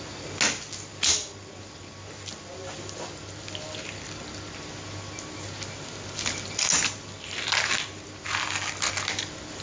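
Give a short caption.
Skin being torn off a witch flounder by hand, gripped with a cloth towel.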